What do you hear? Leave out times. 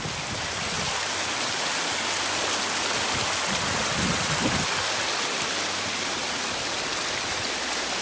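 Thermal spring water rushing steadily along a travertine channel.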